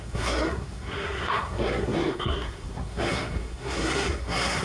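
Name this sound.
breathing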